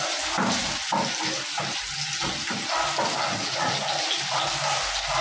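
Sliced red onions sizzling in a little oil in a frying pan as they are stirred and browned, with two sharp knocks of the stirring utensil against the pan about half a second in.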